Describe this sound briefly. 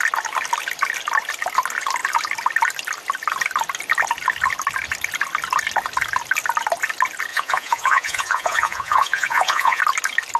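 Water trickling and dripping among rocks into a pool: a dense, continuous patter of small drips and gurgles.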